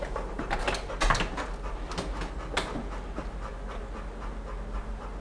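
A dog panting quietly, with a few light clicks of its leash and harness hardware.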